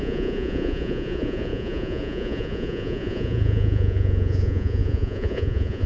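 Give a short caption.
Honda scooter engine running steadily while riding.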